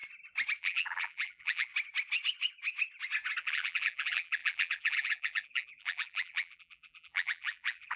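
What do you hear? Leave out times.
Yellow-vented bulbul (trucukan) singing: a fast, dense run of chattering notes that hardly pauses.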